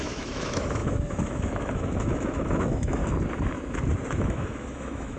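Mountain bike rolling fast over a dirt trail: wind buffeting the microphone with a low rumble, and tyres and bike rattling over the rough ground in quick irregular clicks.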